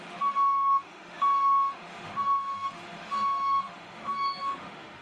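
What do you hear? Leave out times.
Bobcat T595 compact track loader reversing.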